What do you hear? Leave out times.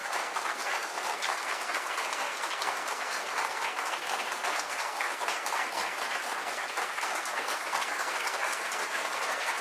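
Theatre audience applauding steadily, a dense clatter of many hands clapping.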